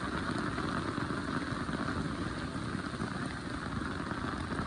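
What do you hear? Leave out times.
Heavy rain falling steadily, a dense, even patter of drops on surfaces.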